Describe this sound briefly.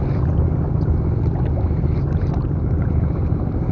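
Boat engine running steadily with an even low hum. A few faint clicks come now and then.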